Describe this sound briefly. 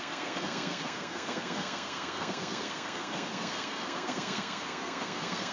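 Freight train tank cars rolling past: a steady rumble of steel wheels on the rails with a regular clickety-clack beat as the cars' wheel trucks go by.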